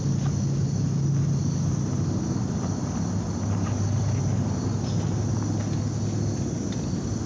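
Steady high-pitched chorus of insects, with faint handling ticks and a brief rustle near the end as a backpack is handled.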